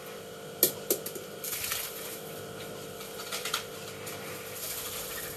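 A parrot picking at and moving its toys: a few sharp clicks and taps, the two loudest close together about half a second in, then fainter ones, over a steady low hum.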